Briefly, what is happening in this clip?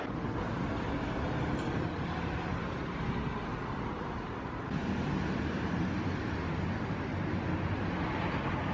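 Loud, dense hubbub of a busy covered market.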